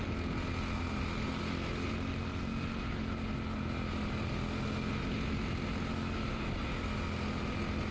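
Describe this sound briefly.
Quarter midget race car's single-cylinder engine running at a near-steady pitch, heard from onboard the car.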